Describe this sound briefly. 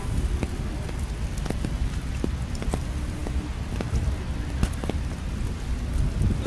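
Wet snow and sleet falling through snow-laden trees, a steady rain-like patter with scattered sharp ticks of drops and icy clumps hitting, over a low rumble.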